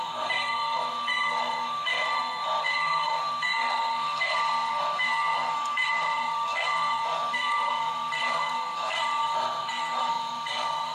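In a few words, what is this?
model locomotive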